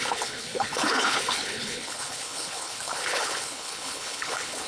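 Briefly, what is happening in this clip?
Shallow river water splashing and sloshing as hands grope around a submerged rock, in irregular bursts.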